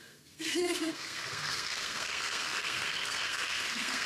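Audience applauding in an auditorium, starting about a second in just after a brief spoken word, then going on steadily.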